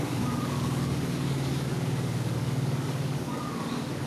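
A steady low mechanical hum, like a motor or engine running.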